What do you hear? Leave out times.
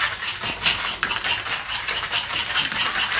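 Small dogs' feet pattering and their nails clicking in quick, uneven runs of light taps on a floor play mat.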